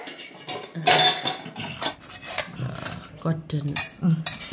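Kitchen utensils and pots clinking, knocking and scraping in irregular strokes, the loudest scrape about a second in.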